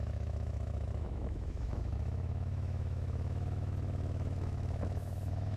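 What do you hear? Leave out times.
Harley-Davidson V-twin motorcycle engines running steadily at low speed.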